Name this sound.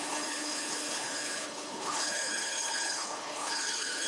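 CNC machining centre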